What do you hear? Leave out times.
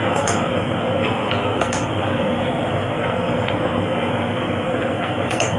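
A few faint, scattered computer mouse clicks over near-silent room hiss.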